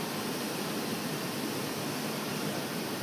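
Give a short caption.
Steady, loud roar of a steel foundry pouring floor while molten steel is bottom-poured from a ladle into moulds, with flames flaring around the pour.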